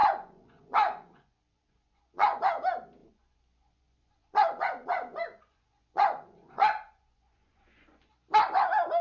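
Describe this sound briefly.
A dog barking over and over, in single barks and short runs of two or three, with brief pauses between them.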